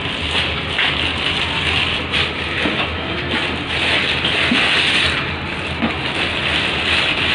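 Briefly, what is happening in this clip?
Plastic wrapping crinkling and rustling as plastic microwave cookware is unwrapped, with scattered clicks and knocks of plastic bowls, lids and an idli stand being handled and set down.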